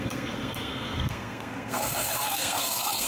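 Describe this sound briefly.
Remote-control toy car's small electric motor whirring as it drives across a hard floor.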